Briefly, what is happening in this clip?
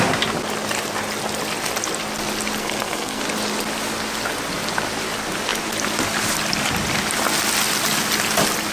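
Chicken deep-frying in hot oil in a cast-iron gamasot cauldron.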